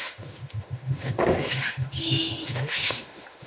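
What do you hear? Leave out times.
Gloved hands mixing raw chicken pieces in a wet soy-sauce and spice marinade in a plastic bowl.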